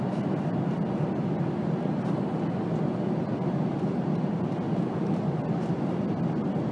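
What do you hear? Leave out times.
Jet airliner cabin noise in cruise: the steady, deep rush of engine and airflow noise heard from a passenger seat, even throughout with no changes.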